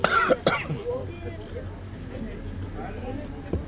leipzig, im NochBesserLeben
im außencafé des NochBesserLeben in der merseburger straße ecke karl-heine-straße. straßenverkehr, stimmen der gäste. einige reagieren dann aufs mikrophon und machen absichtliche geräusche.
Leipzig, Deutschland, 31 August 2011, ~21:00